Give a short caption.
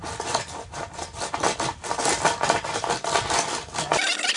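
A hand float rubbing and scraping over wet, gritty concrete in quick repeated strokes, working seeded stones into the surface for an exposed-aggregate finish.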